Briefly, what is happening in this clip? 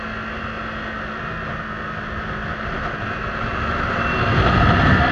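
Yamaha YZF-R3's parallel-twin engine running at a steady speed under a rush of wind and road noise, heard from the rider's seat.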